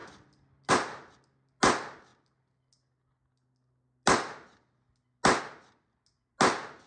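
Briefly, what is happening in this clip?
Glock 17 pistol firing Magtech steel-case 9mm Luger rounds.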